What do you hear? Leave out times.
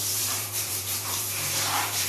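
Handheld shower sprayer running steadily, water hissing and splashing onto the tiled bathroom floor, over a steady low hum.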